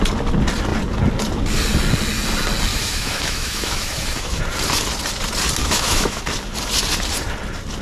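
Mountain bike riding a rough dirt singletrack: steady tyre and ride rumble, with the rear freehub ratcheting while coasting. From about four and a half seconds in, a run of rustling swishes as leaves and undergrowth brush past the bike and rider.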